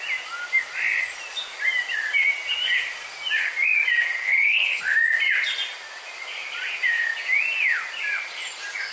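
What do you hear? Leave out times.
Small birds chirping and calling on and off, many short chirps overlapping, with a steady high hiss behind them.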